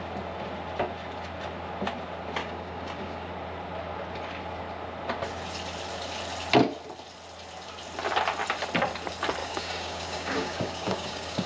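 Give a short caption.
Water running and splashing in a kitchen sink over a steady low hum.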